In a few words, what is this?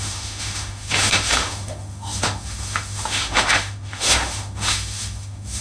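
paper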